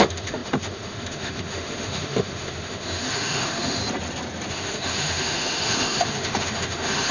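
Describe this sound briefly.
Compressed-air blow gun blasting air over a Stanley circular saw to clear the dust: a short burst.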